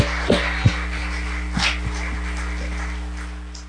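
A few scattered hand claps, the tail end of applause, over a steady electrical mains hum, all fading out near the end.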